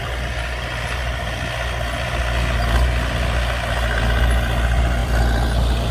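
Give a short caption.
Diesel engines of mini crawler bulldozers running steadily under load as they push sand.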